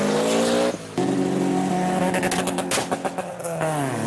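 Cars driving past under power. A Chevrolet Camaro's engine rises in pitch as it accelerates away. Then a small hatchback's engine runs steadily with a quick run of sharp pops in the middle, and its pitch falls near the end as it goes by.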